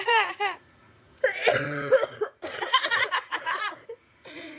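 Young people's voices making short bursts of vocal noise, coughing and laughter, with no clear words, broken by brief quiet gaps.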